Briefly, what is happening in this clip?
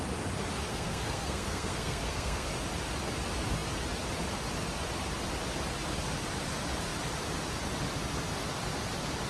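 Mountain torrent cascading through a narrow rock gorge: a steady, really loud rush of white water.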